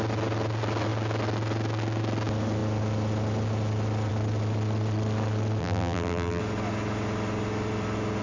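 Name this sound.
aircraft engine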